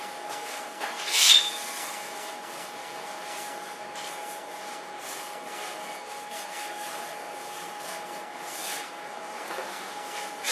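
Light rustling and rubbing over a faint steady tone, with a sharp clack a little under one and a half seconds in. Louder handling noise near the end as the camera is lifted off its stand.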